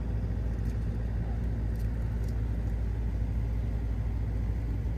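Loud, steady low rumble of wind buffeting the microphone.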